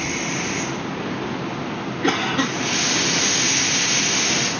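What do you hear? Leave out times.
Subway station ambience: a steady low rumble.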